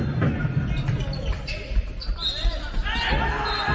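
Indoor handball game: the ball bouncing on the court floor, shoes squeaking, and players and spectators calling out, all echoing in a large sports hall.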